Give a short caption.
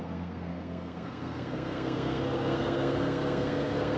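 A small engine running at a steady low pitch.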